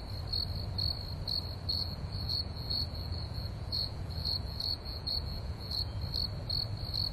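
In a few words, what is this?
cricket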